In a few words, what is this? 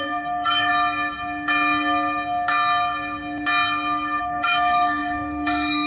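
church bell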